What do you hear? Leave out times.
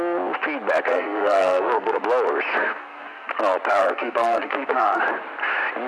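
Voices talking over a radio, heard through a receiver's speaker with a narrow, muffled sound and nothing in the high treble.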